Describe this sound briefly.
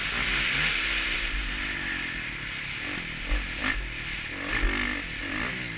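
Honda 450 motocross bike's single-cylinder four-stroke engine under hard riding, revs climbing and dropping over and over as it accelerates and backs off, with a steady rush of wind noise over a helmet-mounted camera.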